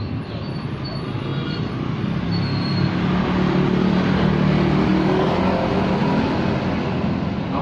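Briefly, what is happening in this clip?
Road traffic: cars and motorcycles passing close by one after another, each engine swelling and fading as it goes past.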